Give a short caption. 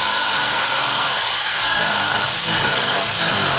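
Corded jigsaw cutting a round speaker hole through the steel wall of an ammo can, the blade chattering steadily.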